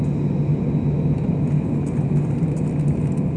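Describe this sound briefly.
Airbus A319 jet engines at low taxi power, heard inside the cabin as a steady drone with a low hum.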